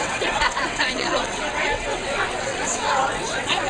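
Crowd of spectators chatting, many indistinct voices overlapping.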